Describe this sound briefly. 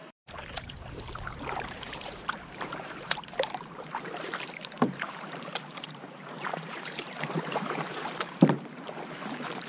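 Double-bladed kayak paddle dipping and pulling through calm water: irregular splashes, drips and light knocks of the blades.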